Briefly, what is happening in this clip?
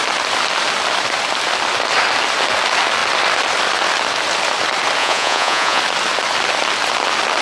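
Heavy downpour: a steady, dense patter of rain falling.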